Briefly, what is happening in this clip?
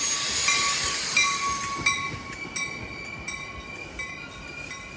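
Metra commuter train's horn sounds two short blasts as the train approaches.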